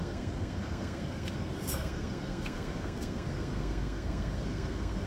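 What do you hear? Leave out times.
Heavy rain heard from indoors as a loud, steady low rumble, with a few short clicks and noodle-eating sounds from chopsticks and a wooden spoon at a bowl of instant noodles.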